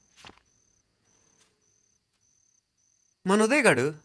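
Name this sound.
cricket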